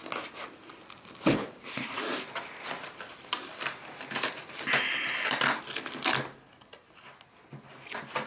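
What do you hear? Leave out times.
A cardboard mailer box being pried and torn open by hand: scraping, crinkling and sharp snaps of the flaps.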